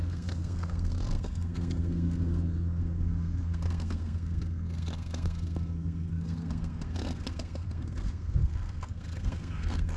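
A hand stroking a cat's fur close to the microphone, with scratchy rubbing sounds over a steady low hum.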